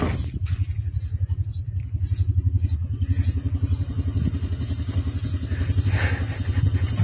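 A running engine, a steady low hum with fast even pulsing, with a regular high ticking over it about three times a second. A sharp clatter comes about a third of half a second in and another near the end.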